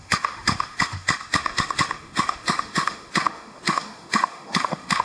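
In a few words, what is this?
clacks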